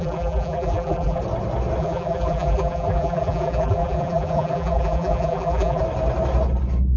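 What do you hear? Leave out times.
Sewing machine running steadily, stitching a seam.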